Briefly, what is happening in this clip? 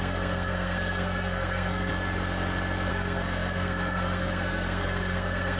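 An engine running steadily at idle, a constant low hum that does not change in pitch or level.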